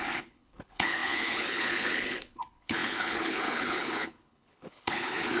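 Handheld gas torch lighting charcoal: a steady roaring hiss in repeated bursts. It cuts out three times for about half a second, and each time restarts with a sharp click.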